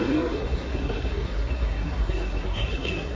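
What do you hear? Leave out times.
Steady low rumble of a truck's engine in crawling traffic.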